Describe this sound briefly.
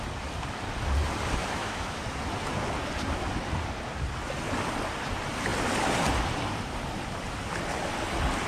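Small sea waves breaking and washing up a sandy shore.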